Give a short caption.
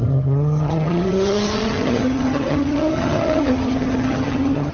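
Nissan GT-R R35's twin-turbo V6 heard from inside the cabin, pulling hard.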